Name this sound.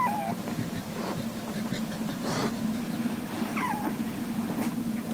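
puppy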